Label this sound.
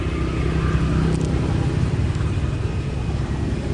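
vehicle engine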